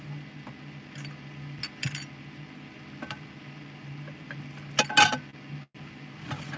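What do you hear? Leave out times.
Rummaging through a clear plastic storage bin: scattered clicks and knocks of plastic containers and lids.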